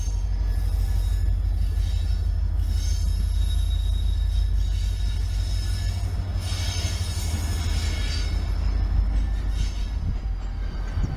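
Renfe Mercancías diesel locomotive running along station tracks: a steady low engine rumble, with high wheel squeal coming and going several times as it moves away over the yard's rails.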